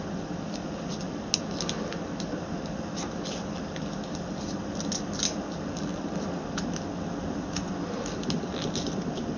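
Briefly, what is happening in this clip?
Paper being folded and creased by hand: faint, scattered crinkles and clicks over a low, steady room hum.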